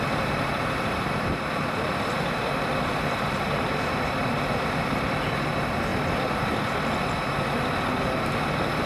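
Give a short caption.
Fire engine's engine and pump running steadily, a constant drone with a thin, steady whine above it, with voices faint in the background.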